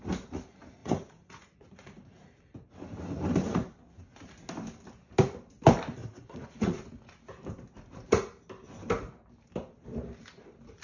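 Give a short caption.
A knife slitting the packing tape on a cardboard printer box and the top flaps being pulled open. It gives a run of cardboard scrapes and rustles with sharp snaps and clicks.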